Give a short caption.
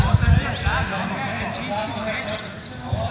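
Indistinct voices chattering at a distance.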